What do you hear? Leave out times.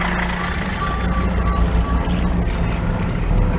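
A car driving, heard from inside the cabin.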